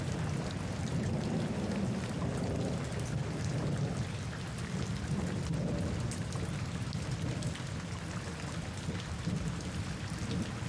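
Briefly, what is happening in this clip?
Steady rain falling in a forest.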